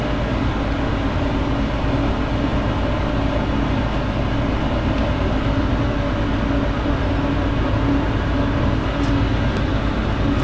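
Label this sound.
spatula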